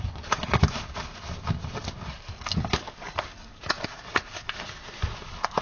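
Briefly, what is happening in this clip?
Cotton-gloved hands handling and folding a black mesh fabric sleeve, making soft, irregular rustling and scratchy crinkling.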